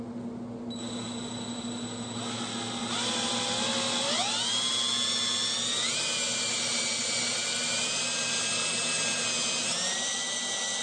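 Power drill boring a 3/16-inch hole into a metal bracket. The motor's whine starts faint about half a second in, gets louder, climbs in pitch as the drill speeds up under the trigger, runs steadily, and cuts off suddenly near the end.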